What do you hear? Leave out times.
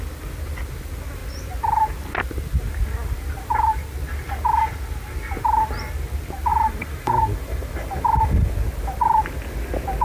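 An animal calling.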